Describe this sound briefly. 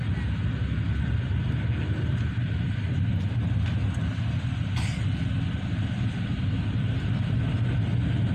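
Steady low rumble of road and engine noise heard inside a moving car's cabin.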